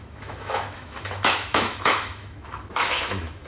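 Plastic packaging being handled: three sharp clacks about a third of a second apart, starting about one and a half seconds in, then a short rustle near the end.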